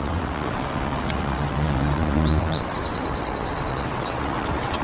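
Steady drone of road traffic. A small songbird chirps, then sings a fast high trill lasting about a second, about three seconds in.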